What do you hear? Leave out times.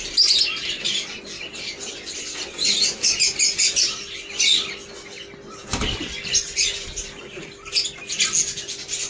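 Aviary cockatiels and ring-necked parakeets calling, many short high chirps and whistles overlapping without a break.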